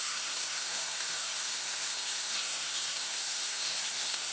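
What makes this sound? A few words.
chainsaw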